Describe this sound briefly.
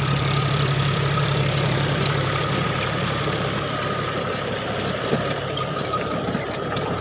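A John Deere tractor's diesel engine running steadily under load while it drives a rotavator through dry soil, with a steady high whine over the engine note.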